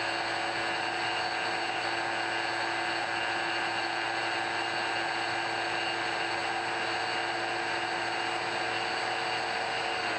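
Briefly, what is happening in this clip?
Electric brushless motor and APC 9x6 pusher propeller of an X-UAV Talon RC plane running steadily in flight, heard through the onboard camera, over a steady hiss.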